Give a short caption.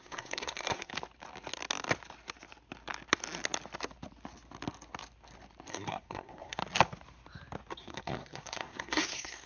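Toy packaging being torn open and crumpled by hand: irregular tearing, rustling and crinkling with occasional sharp clicks.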